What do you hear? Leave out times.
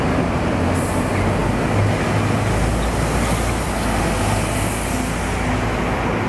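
Hong Kong double-decker electric tram running past close on a curve, its steel wheels rumbling and squealing on the rails amid street traffic noise.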